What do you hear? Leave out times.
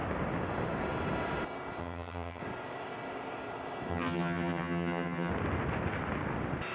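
M1 Abrams tank 120 mm main guns firing.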